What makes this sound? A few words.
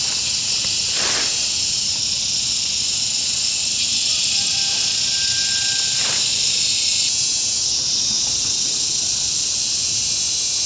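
insects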